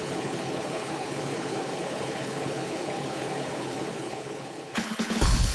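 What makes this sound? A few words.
range hood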